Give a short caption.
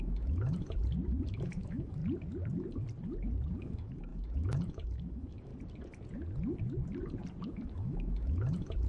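Underwater bubbling and gurgling: a steady stream of low, rising glugs with a few faint clicks.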